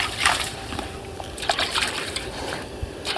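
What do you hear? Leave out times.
Water sloshing and splashing in a bucket in short, irregular bursts as an inflatable boat seat cushion is dunked and rinsed in it.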